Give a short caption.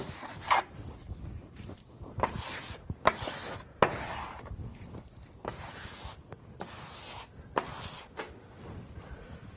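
A damp sponge wipes over Mylar-laminated vinyl wallcovering in a long series of short, brisk rubbing strokes.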